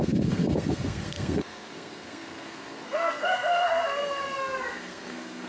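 A rooster crowing once, one drawn-out call of nearly two seconds that falls slightly at the end.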